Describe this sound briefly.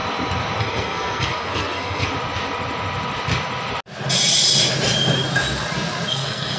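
Passenger train rolling slowly through a station, with a steady rumble and wheels clicking over rail joints.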